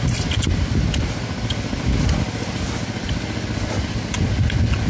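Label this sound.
wind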